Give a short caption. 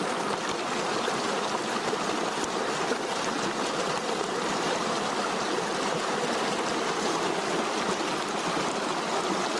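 Mountain stream rushing and splashing over boulders in small cascades, a steady even flow.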